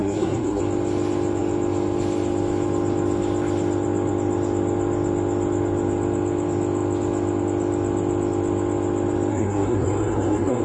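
Aquarium pump humming steadily, an even electric drone that does not change.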